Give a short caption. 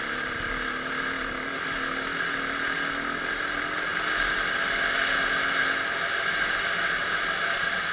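Dirt bike engine running, its pitch rising and falling as the throttle is worked.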